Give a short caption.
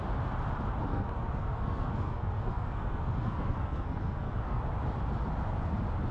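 Steady rumble of a vehicle driving along a road, without change in pitch or level.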